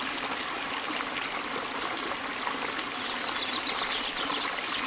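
A steady, even rushing hiss like running water, with faint wet squishing as raw chicken is mixed by hand in a thick egg and cornflour marinade, mostly in the second half.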